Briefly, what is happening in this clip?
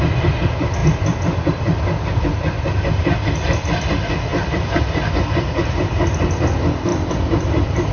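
Steam locomotive working a train in the distance.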